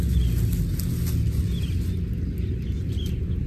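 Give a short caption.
Outdoor field ambience: a steady low rumble of wind on the microphone.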